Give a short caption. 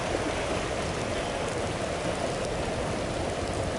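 Heavy rain pouring steadily, a dense even hiss.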